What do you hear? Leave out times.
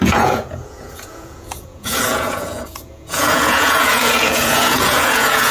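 A 1:76 scale RC drift car being driven in short runs.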